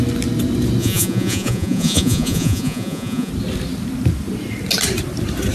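Pokémon trading cards being handled and flipped through, the cards sliding against each other with a few sharp snaps in the second half.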